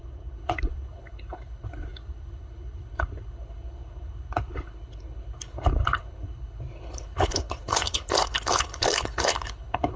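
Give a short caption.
Clear glue slime being stirred and pulled by hand in a plastic container, making wet, sticky clicking and crackling squelches.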